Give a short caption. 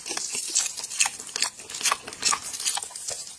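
Close-miked eating sounds: chewing and biting on spiced sheep's head meat, with a dense, irregular run of wet clicks and smacks. The meat is torn apart by plastic-gloved hands.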